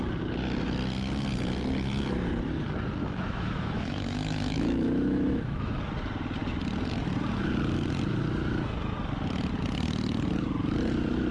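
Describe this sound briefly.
Dirt bike engine running on a trail ride.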